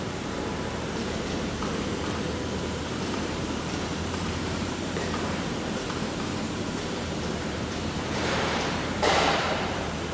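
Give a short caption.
Steady background noise of a factory assembly hall.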